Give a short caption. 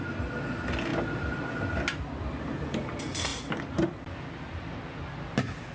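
Drink can-sealing machine seaming a metal lid onto a plastic drink can.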